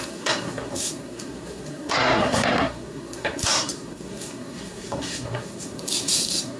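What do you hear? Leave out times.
Scattered knocks and clatters as carrots and a peeler are picked up and set down on a countertop and wooden cutting board.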